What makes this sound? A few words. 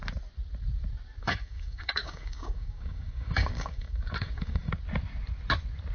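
impacts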